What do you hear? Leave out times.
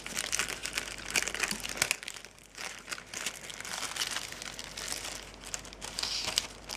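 Plastic packaging, bubble wrap and a clear plastic bag, crinkling and rustling as it is handled and unwrapped. The sound comes in irregular bursts of crackle with a few brief lulls.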